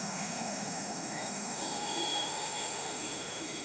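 Steady outdoor hiss across open fields, with faint short bird chirps now and then.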